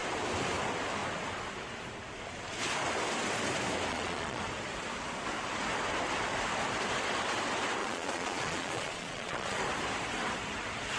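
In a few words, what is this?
ocean waves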